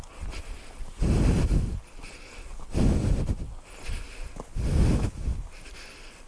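Heavy panting breaths close to the microphone, about one every two seconds, from a person out of breath after climbing a hill on foot.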